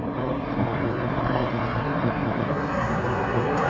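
Low, steady background hiss with no distinct knocks or clicks.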